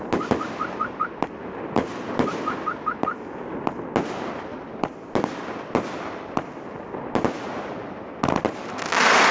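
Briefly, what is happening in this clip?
Fireworks battery firing shot after shot: a string of sharp bangs from launches and aerial bursts.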